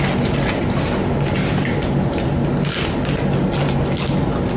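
Paper taco wrappers crinkling as they are unwrapped, mixed with crunchy hard taco shells cracking as they are bitten into: a string of short, irregular crackles and crunches.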